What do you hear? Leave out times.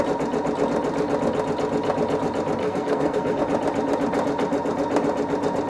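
Singer EM9305 embroidery machine stitching out a design: the needle runs in a fast, steady rhythm over the motor's whine.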